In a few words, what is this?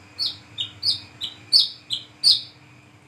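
sunbird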